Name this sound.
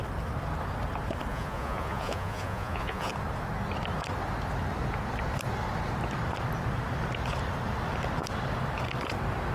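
book pages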